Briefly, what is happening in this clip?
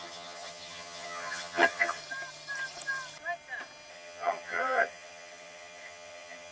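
Pool water splashing and sloshing close to the microphone.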